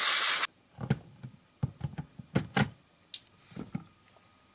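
A loud hiss of compressed air from a blow gun cuts off abruptly under a second in. It is followed by scattered light knocks and clicks of lens parts and tools being handled on a workbench.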